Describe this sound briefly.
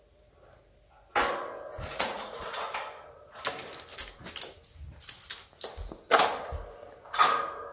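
Wire birdcage rattling and clinking as its wire top is handled and tilted up off the plastic base: irregular metallic clicks with a light ring, in two spells with a short lull between.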